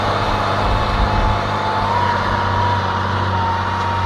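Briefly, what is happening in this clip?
Claas Ares 620 RZ tractor's John Deere six-cylinder diesel running steadily under plough load, with a higher whine that rises and falls in pitch.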